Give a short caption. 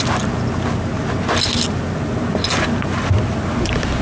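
A Russian blue kitten and a border terrier play-wrestling on a cushioned dog bed: soft rustling of fur and fabric with brief scuffles.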